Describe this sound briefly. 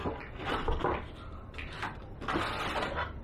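White particleboard flat-pack panels being lifted out of the box and set down, knocking against one another in a series of sharp clacks.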